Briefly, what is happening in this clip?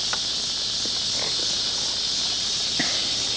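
Steady high-pitched chorus of evening insects, with a few faint short clicks and chirps scattered through it.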